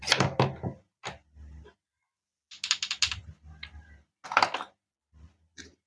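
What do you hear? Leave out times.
Wooden toy knife cutting plastic toy fruits on a wooden cutting board: scattered clicks and knocks.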